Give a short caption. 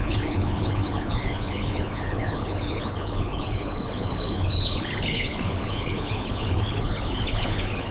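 Small birds chirping and singing, many short calls and trills, over a low steady hum of background noise.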